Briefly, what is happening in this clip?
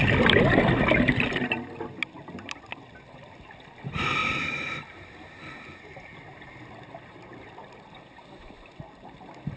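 A scuba diver's regulator breathing underwater, picked up through a GoPro dive housing.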